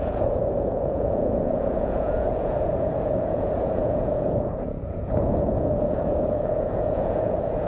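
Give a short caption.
Yamaha dirt bike engine running under throttle on a trail ride.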